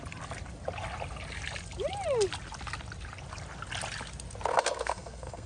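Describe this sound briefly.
Muddy water trickling and pouring as a plastic basket is scooped through a shallow ditch and lifted out to drain, with a few louder splashes.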